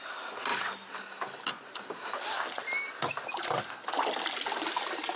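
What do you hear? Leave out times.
Water swishing and lapping against a small boat's hull, with scattered clicks and a few sharp knocks from gear aboard.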